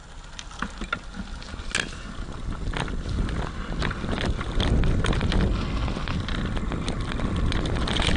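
Wind buffeting the microphone of a bike-mounted camera while riding a road bike, over a rumble of tyres on rough asphalt. Frequent sharp clicks and rattles come from the bike and mount over bumps, with a loud one about one and a half seconds in. The wind noise grows louder from about halfway through.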